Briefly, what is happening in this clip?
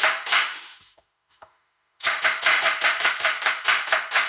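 Santoku knife slicing half an onion on a bamboo cutting board, each cut ending in a knock on the wood.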